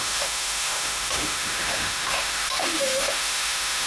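Beef mince sizzling as it fries in a kadai, being stirred with a metal spoon that scrapes and clinks against the pan. The loudest clink comes a little past the middle. The mince is at the stage of frying off its own moisture.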